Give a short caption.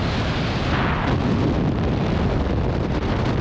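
Freefall wind rushing hard over the skydiver's camera microphone, a loud, steady roar.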